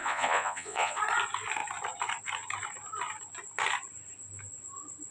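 Spoon stirring and scraping milk in a clear plastic cup: a rapid run of small clicks and scrapes, ending in one sharp click just before the four-second mark.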